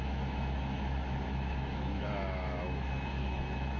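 Diesel engine of a Moskva river passenger boat running steadily, heard on board as a loud, even low drone.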